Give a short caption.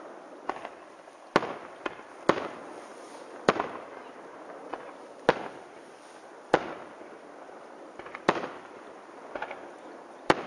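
Aerial fireworks shells bursting in a display.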